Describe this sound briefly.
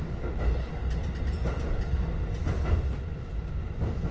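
JR Joban Line commuter train running, heard from inside the car.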